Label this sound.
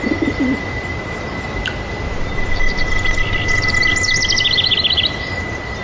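songbird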